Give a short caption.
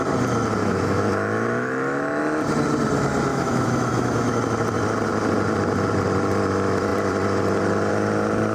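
A sport motorcycle engine heard from on board while riding through town.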